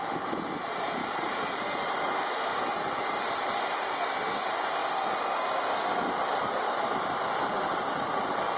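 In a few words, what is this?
jet engine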